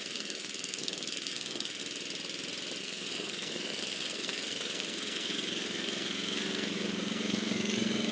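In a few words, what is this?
lawn tractor engine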